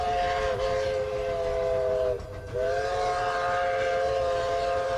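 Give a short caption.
Chinese QJ-class steam locomotive's whistle sounding several notes together in two long blasts.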